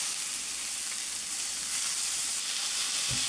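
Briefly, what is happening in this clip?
Chopped cabbage stir-frying in a stainless steel frying pan: a loud sizzle with a wooden spatula stirring and scraping the pan.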